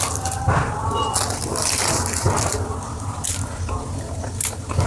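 Close-miked eating sounds: cheese-topped pizza bread torn apart by hand, then chewed, with irregular crunchy mouth noises and a few sharp clicks.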